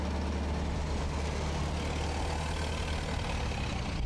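Ford Model T's four-cylinder engine running with a steady low drone.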